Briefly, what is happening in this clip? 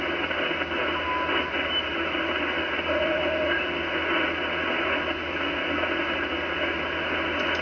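Icom IC-756PRO HF transceiver receiving 40-metre lower sideband while its VFO is tuned across the band: steady static and band noise, with snatches of garbled, mistuned sideband signals and short heterodyne whistles.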